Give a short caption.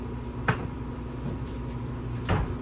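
A few sharp kitchen knocks and clicks.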